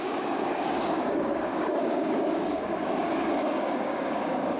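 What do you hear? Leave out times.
McDonnell Douglas MD-82 jet airliner, with its rear-mounted Pratt & Whitney JT8D turbofans, landing.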